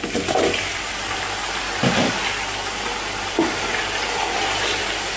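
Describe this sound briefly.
Raw chicken pieces going into hot oil with garlic-ginger paste and green chillies in a large pot.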